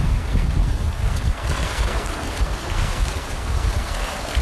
Sea against shore in secret cove - crete
Sound of sea against shore in secret cove in Crete
beach, coast, Field-recording, lapping, ocean, sea, sea-shore, seashore, seaside, shore, surf, water, wave, waves